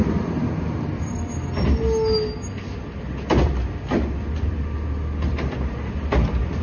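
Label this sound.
garbage truck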